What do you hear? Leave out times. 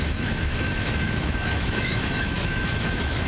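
Herzog ballast hopper cars of a freight train rolling past, a steady low rumble with wheels clicking over the rail joints. A thin, steady wheel squeal runs through most of the passage.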